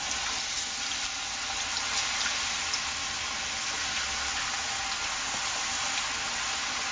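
Hot oil sizzling steadily in a wide kadai as thin, damp potato slices are dropped into it for frying chips, with a few faint pops. The sizzle is the moisture left in the slices hitting the hot oil.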